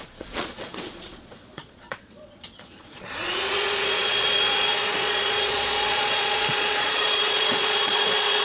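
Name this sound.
air pump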